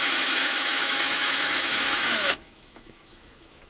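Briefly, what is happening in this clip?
Power drill driving a toolpost-mounted spindle to drill holes in aluminium pipe.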